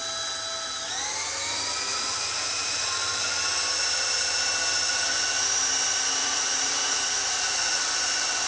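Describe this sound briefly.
Cordless drill boring a shallow pocket into the hard steel of an AR-15 barrel, through the gas block's set-screw hole.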